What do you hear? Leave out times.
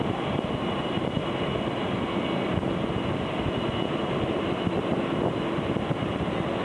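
Jet airliner engine noise, loud and steady.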